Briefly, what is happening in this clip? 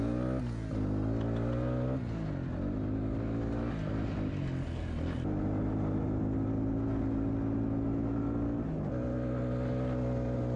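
Suzuki King Quad 300 ATV's single-cylinder four-stroke engine running under way, its pitch rising and falling with the throttle.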